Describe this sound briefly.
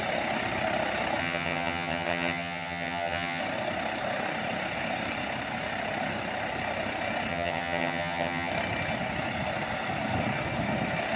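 Police MD 902 Explorer NOTAR helicopter running on the ground, a steady turbine and rotor noise with a thin high whine over it.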